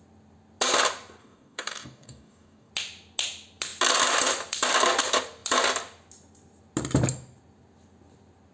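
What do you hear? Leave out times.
Thin steel transformer laminations clinking and clattering as they are worked loose from the core and dropped into a plastic bin. The sound comes in irregular clusters of sharp metallic clinks with short pauses, and there are a few duller knocks among them.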